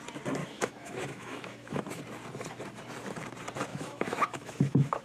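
Handling noise from a canvas sneaker being turned over and felt inside: rustling with scattered light clicks, and a couple of sharper knocks about four and a half seconds in.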